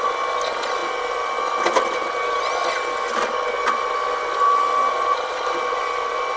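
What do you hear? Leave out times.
Excavator running, heard from inside the operator's cab: a steady machine whine with occasional knocks and rattles as the bucket pushes soil into a trench.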